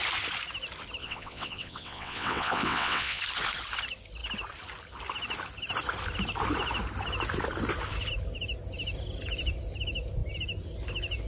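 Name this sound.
insect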